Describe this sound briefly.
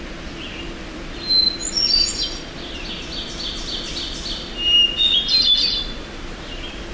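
A songbird singing in a wilderness field recording.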